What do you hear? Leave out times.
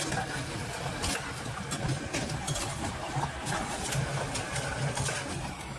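Pastries frying in hot oil in a metal pot: a steady sizzle with a low hum under it, and frequent sharp clinks and scrapes of a metal slotted spoon against the pot.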